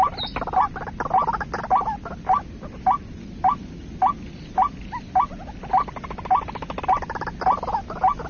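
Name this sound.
waterhen call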